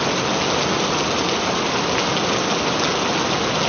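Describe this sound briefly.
Heavy rain falling steadily: a dense, even hiss with a few separate drop hits standing out here and there.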